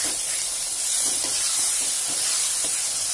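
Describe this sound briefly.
Frying green chillies and onions in hot oil in a kadai, with a steel spoon scraping and tapping the pan.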